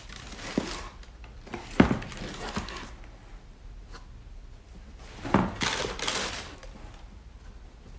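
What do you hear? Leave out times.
Cardboard shipping box and shoebox being opened and handled, with irregular knocks and scrapes of the flaps and lid, and tissue paper rustling and crinkling as it is folded back from the sneakers.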